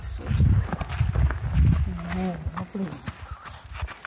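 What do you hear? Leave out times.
A horse's hooves and a person's boots crunching on gravel as they walk, in irregular steps.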